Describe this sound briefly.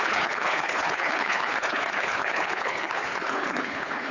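A large audience applauding.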